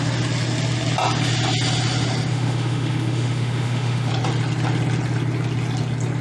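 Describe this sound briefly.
Chicken stock poured through a perforated aluminium strainer onto rice sautéed in a hot pot, splashing and sizzling steadily.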